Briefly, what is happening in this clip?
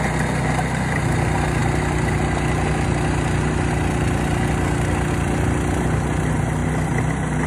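Walk-behind snowblower's engine running steadily as it clears snow.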